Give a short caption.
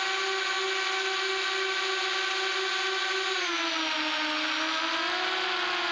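Bee180 mini FPV quadcopter's brushless motors and propellers whining steadily, as heard through its onboard camera, with the pitch dipping and wavering as the throttle changes.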